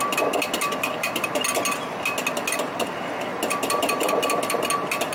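Whipping cream being hand-whisked in a bowl: a fast, nonstop run of clinks from the whisk striking the bowl, several a second.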